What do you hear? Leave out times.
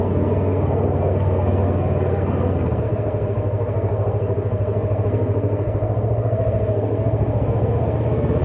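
Yamaha R3's parallel-twin engine running steadily at low speed, its pitch drifting gently up and down.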